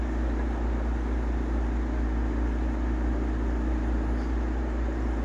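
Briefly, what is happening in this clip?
A steady low mechanical hum with a faint even hiss, unchanging throughout.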